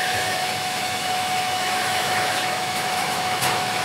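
Steady background hum with a faint, constant whine: the workshop's room tone, with no drilling or tool strikes.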